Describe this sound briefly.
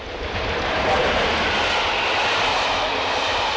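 Steam locomotive hauling a train past at speed.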